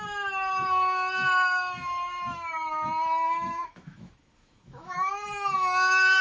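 Cat yowling at another cat in a standoff: one long, steady wail of about four seconds, then after a short pause a second wail that rises to its loudest near the end.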